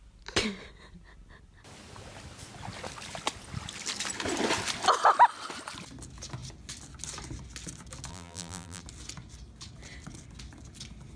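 Cat's paws and claws clattering and skittering on a wooden tabletop as it pounces after a laser dot: many quick sharp clicks. About halfway through, a louder short sound wavers in pitch.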